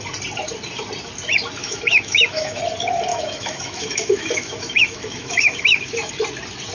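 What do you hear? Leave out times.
Duckling peeping: short high peeps scattered throughout, some coming in quick twos and threes.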